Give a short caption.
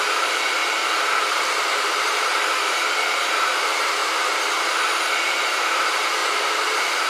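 Grizzly G5963 surface grinder running, its abrasive wheel grinding a steel parallel on a light down-feed of about a tenth of a thousandth.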